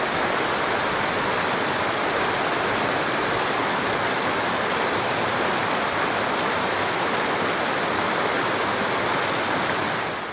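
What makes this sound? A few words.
creek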